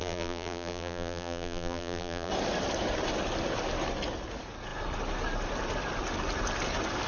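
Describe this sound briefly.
MN128 RC crawler driving through a shallow muddy puddle: its small electric motor and geared drivetrain run while the tyres churn and splash the water.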